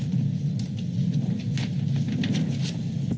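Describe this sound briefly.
A steady low rumble of room noise picked up by the meeting-room microphones, with scattered short clicks and rustles of paper being handled.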